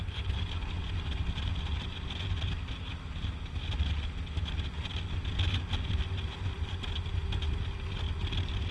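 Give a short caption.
Touring motorcycle engine running steadily at cruising speed, a deep steady rumble under a constant rush of wind.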